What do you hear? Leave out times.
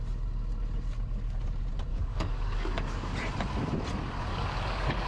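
De-icing truck's engine running steadily with a loud low rumble, with a few knocks and clicks as someone climbs into its bucket and handles the boom controls.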